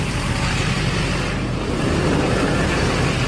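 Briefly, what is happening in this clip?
Vehicle engine idling steadily.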